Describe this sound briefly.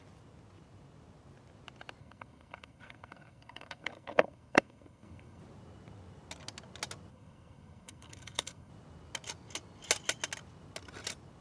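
Aluminium parts of a Trangia spirit stove cook set clinking and knocking as it is put together and a pan set on it: scattered sharp metallic clicks, some in quick clusters.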